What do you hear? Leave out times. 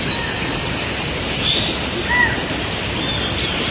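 Scattered bird chirps over a steady background hiss of outdoor ambience.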